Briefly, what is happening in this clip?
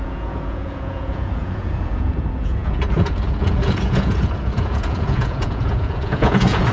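Roller coaster train rolling out and climbing the lift hill.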